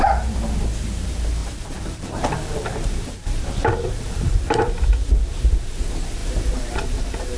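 A dog barking a few times, short single barks spread a second or more apart, over a low rumble.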